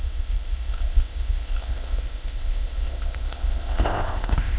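Muffled low rumble of river water heard through a camera held underwater, with faint scattered clicks. About three and a half seconds in, swishing and splashing of water starts to build.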